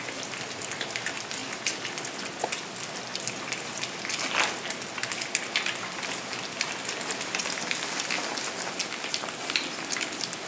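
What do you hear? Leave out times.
Five-week-old shih-tzu puppies eating solid food together from their bowls at weaning.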